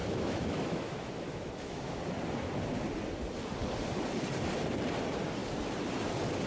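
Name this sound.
water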